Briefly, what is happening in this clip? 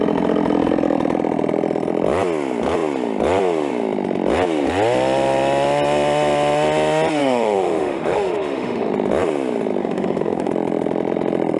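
Ported Stihl MS 660 two-stroke chainsaw bucking thin limbs.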